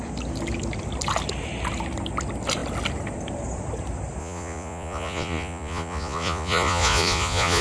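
Water sloshing and lapping in a plastic kiddie pool as a dog paws at the bottom, with small splashes and scrapes that get busier near the end.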